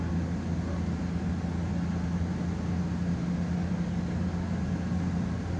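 SA139 diesel railbus running at speed, heard from inside: a steady low engine hum under a continuous rush of wheel and running noise, with no change in pace.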